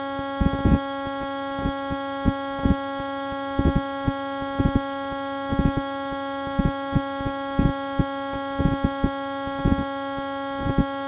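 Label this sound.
electrical hum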